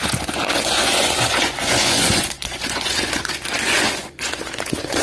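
Plastic shipping wrap and paper packing crinkling and rustling as they are handled and pulled from a shipping box, unevenly, loudest near the end.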